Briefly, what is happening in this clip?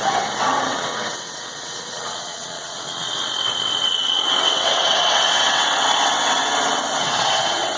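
Voortman V630 CNC beam drill boring into a steel beam.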